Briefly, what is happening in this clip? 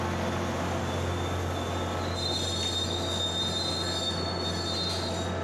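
Diesel locomotive of an MBTA commuter rail train pulling into a station, its engine a low steady drone that grows louder as it approaches and passes.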